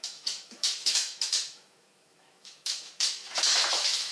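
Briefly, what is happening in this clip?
Two dogs, a large one and a puppy, play-fighting: a quick run of short, sharp whimpers and scuffles.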